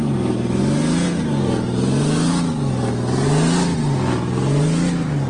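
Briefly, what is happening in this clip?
Deleted and tuned Cummins diesel in a 2021 Ram pickup, revving hard while the rear tyres spin in a burnout. It starts as a low steady drone.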